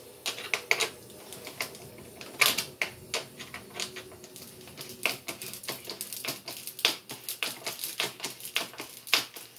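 Screwdriver tightening the screw of a metal band clamp around a foil dryer vent duct: a run of sharp, irregular clicks and ticks, a few to several a second, with faint crinkling of the foil.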